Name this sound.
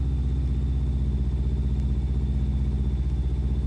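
motorcycle engine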